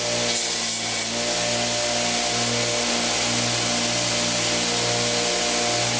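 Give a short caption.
Homemade 2x72 belt grinder running steadily with a motor hum.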